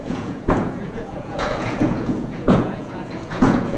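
Candlepin bowling alley ambience in a large hall: background chatter with three sharp, echoing knocks from the lanes. The last knock, near the end, is the loudest.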